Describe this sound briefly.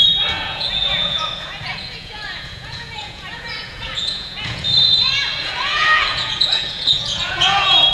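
Volleyball rally in a large, echoing gym.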